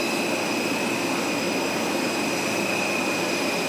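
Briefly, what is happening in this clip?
Stretch film casting line running at full production: a loud, steady machine noise from the extruder, motors and rollers, with a constant high-pitched whine over it.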